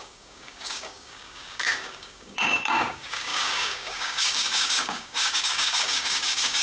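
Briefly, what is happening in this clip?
Steady gritty rubbing of a slit plastic-pipe lap, charged with abrasive compound and spinning in the lathe, working inside a steam cylinder bore to lap it smooth.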